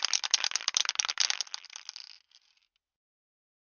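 Graffiti spray paint can being shaken, its metal mixing ball clicking and rattling rapidly inside the can. The rattling thins out and stops about two and a half seconds in.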